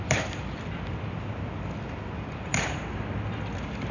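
Ceremonial rifle drill during the guard's rifle inspection: three sharp snaps of gloved hands striking the rifle and its parts clacking.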